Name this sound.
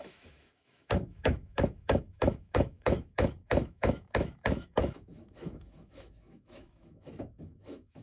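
hammer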